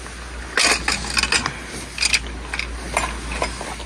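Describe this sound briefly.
Scattered light knocks and metallic clinks of kitchen work: a knife cutting turnips on a wooden board and metal dishes being handled.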